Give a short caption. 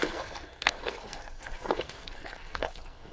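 A hooked largemouth bass splashing at the water's surface as it is reeled in, with irregular light clicks and rattles throughout.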